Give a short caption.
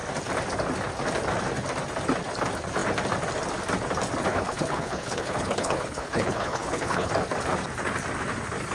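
Steady patter of rain falling on surfaces, an even hiss dotted with many small drop ticks.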